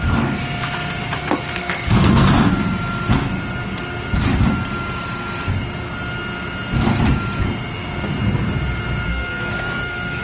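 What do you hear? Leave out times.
Industrial machine running with a steady whine.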